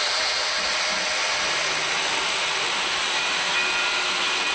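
Wood planer running as a board passes through it: a steady, high-pitched hiss of the cutter head shaving the wood.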